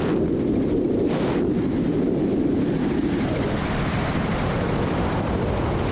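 Helicopter rotor and engine noise heard on board in flight, loud and steady.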